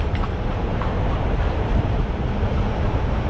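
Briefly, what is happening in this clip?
Motorcycle riding noise: a loud, steady rush of wind on the microphone mixed with engine and road noise, heaviest in the low end.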